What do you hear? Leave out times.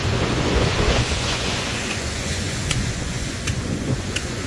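Waves breaking and wind on the microphone, a steady rush.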